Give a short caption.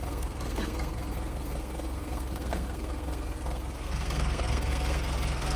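An engine running steadily.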